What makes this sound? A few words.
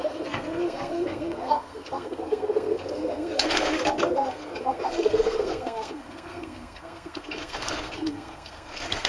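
pigeon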